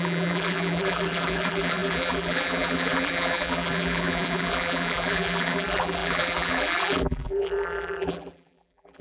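Suzuki GSX-R1000 inline-four motorcycle engine in a sand-rail minibuggy running hard, its pitch rising and falling with the throttle and climbing sharply about seven seconds in. A sudden loud impact follows as the buggy crashes. The engine holds a steady high note for about a second and then cuts out, followed by a few knocks and then silence.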